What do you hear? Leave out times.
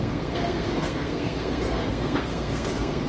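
Long Island Rail Road commuter train heard from inside the car while running at speed: a steady rumble of wheels on rail.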